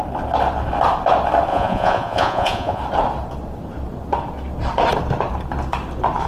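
Plastic wrapping crinkling as it is peeled off a hard plastic toy capsule, with scattered crackles and clicks of plastic being handled.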